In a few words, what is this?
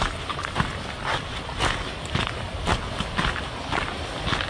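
footsteps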